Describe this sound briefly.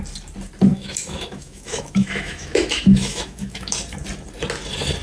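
Close-up eating sounds from a meal of curry and rice: wet chewing, lip smacks and squelching in short irregular clicks.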